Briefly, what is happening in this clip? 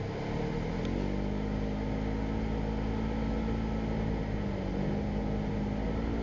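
Polaris General XP 1000's parallel-twin engine pulling the side-by-side along, its pitch climbing and falling several times as the throttle is opened and eased.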